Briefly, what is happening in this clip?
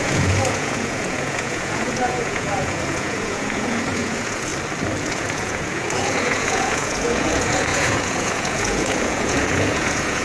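Wooden spoon stirring cooked bulgur in an unglazed clay pot: faint soft crackling and scraping of the grains, with a few light knocks of the spoon against the pot.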